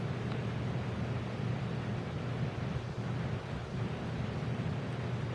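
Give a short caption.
A steady, unchanging low hum under an even hiss, a constant background rumble with no distinct sounds standing out.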